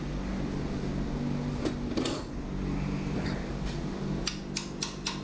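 Small hammer tapping on the stuck intake valve of a flathead Briggs & Stratton 5 hp engine to free it: a couple of single taps, then from about two-thirds through a quick, even run of light taps, about four a second. A steady low hum runs underneath.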